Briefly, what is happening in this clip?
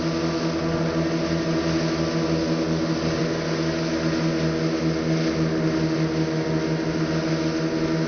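Motorboat engine running steadily at cruising speed as the boat crosses open sea, with water rushing past the hull and spray from the wake.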